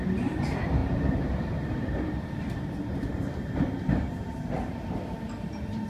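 Kawasaki C151 metro train heard from inside the car, a steady low rumble of wheels on rail with scattered sharp clicks. The rumble eases a little as the train slows into a station.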